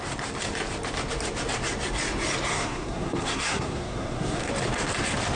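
Large chef's knife sawing through a grilled flank steak on a plastic cutting board: repeated back-and-forth strokes, the blade rasping through the seared crust and scraping the board, with a few sharper clicks as it meets the board.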